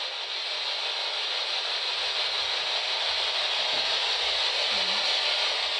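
Ghost-hunting spirit box sweeping through radio static: a loud, steady hiss, with a couple of faint brief fragments about three and a half and four and a half seconds in, as the device is listened to for an answer to a question.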